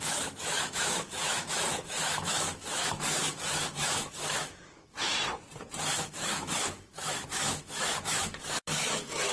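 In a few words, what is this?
hand saw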